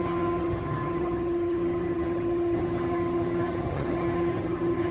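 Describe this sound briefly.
Spindle of an Acctek AKS1212 CNC router running with a steady, unchanging whine as its bit engraves a two-colour engraving board, with the rougher noise of the cut underneath.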